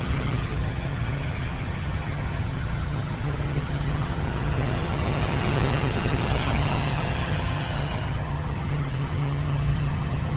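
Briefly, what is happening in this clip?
Road traffic: a steady low engine rumble from vehicles on the street.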